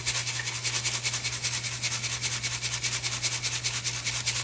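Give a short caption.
Reformed gym chalk chunks crackling and crunching in a metal mesh sieve.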